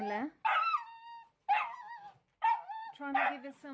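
Hungarian Vizsla puppy shut in a wire crate, giving a string of high-pitched yelping barks and whines, about one a second with short gaps between. The puppy is unhappy at being crated.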